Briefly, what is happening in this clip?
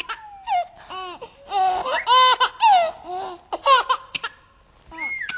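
A baby laughing and giggling in repeated high bursts.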